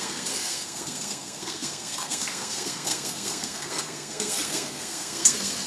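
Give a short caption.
Freight cars of a CSX train rolling past.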